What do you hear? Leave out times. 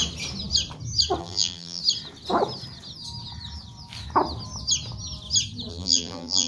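A brood of chicks peeping without pause: many rapid, high, falling chirps. A Sussex mother hen clucks now and then with short, sharp sounds under the peeping.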